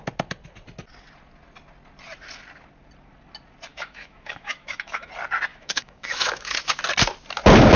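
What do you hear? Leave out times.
Pestle pounding chillies in a stone mortar.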